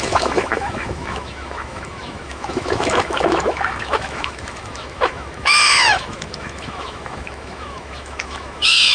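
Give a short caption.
Ducks and gulls calling at a feeding spot: two busy clusters of quacking and squabbling calls.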